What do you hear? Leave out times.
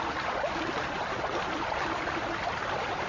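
Water running steadily along a narrow canal, an even rushing with fine trickling.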